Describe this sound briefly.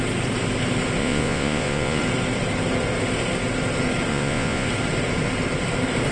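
Combine harvester running steadily while harvesting standing corn with its corn head, heard from inside the cab. The engine and threshing machinery make an even, unbroken hum with a few constant tones.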